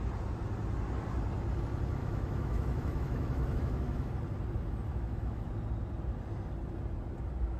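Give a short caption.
Steady drone of a Kenworth T680 semi truck's diesel engine and road noise, heard inside the cab while cruising.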